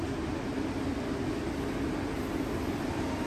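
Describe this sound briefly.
Gravity-feed spray gun spraying clear coat onto sanded headlight lenses.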